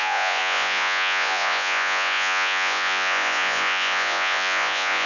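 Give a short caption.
Audience applauding.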